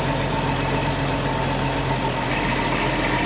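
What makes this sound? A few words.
tractor engine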